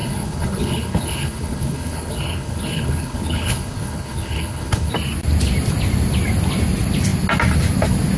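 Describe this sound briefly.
Riverside jungle ambience.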